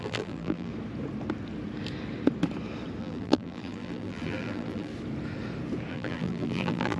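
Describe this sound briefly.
Scattered knocks and clicks of gear being handled on a plastic fishing kayak.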